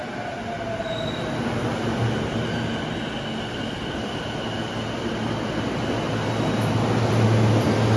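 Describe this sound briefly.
JR E233-1000 series electric commuter train braking to a stop at a platform.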